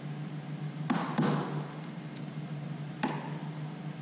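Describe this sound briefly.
Sharp clicks and knocks as a Vespa GTS front mud guard is pressed and fitted up against the underside of the front fender by hand.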